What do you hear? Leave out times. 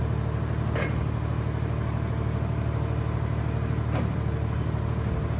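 Hydraulic power unit of a scrap car baler running steadily while its grab arm is worked, a constant low hum.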